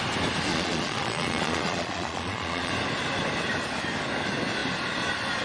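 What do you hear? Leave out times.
Train cars rolling past at track level: a steady rumble with wheels clacking over the rail joints.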